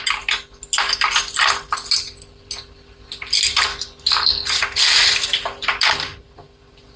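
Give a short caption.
Small hard objects being handled and rummaged through.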